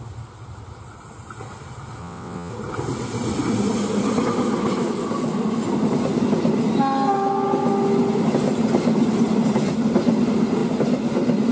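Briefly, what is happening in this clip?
Diesel-hauled passenger train approaching and passing at speed.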